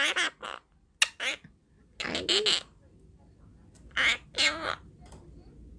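Blue Quaker parrot (monk parakeet) chattering in short, speech-like calls, in four bursts with pauses between.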